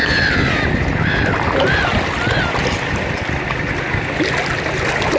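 A gull calling: one long wavering call, then three short arched calls over the next two seconds, over a steady low rumble of background noise.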